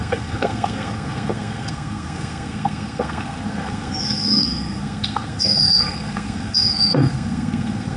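A small bird calls three times, each a short, high falling whistle about a second apart, over the light drips and trickles of a canoe being paddled. Just after the third call comes one sharp knock, the loudest sound.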